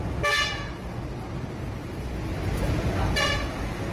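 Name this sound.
vehicle horn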